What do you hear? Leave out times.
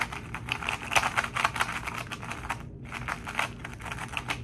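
Dayan TengYun M V1 magnetic 3x3 speedcube being turned fast for its first solves out of the box: dense runs of quick plastic clicks and clacks as the layers snap round.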